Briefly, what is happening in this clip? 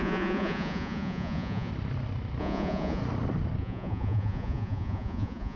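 2018 Yamaha YZ450F's four-stroke single-cylinder engine being ridden hard.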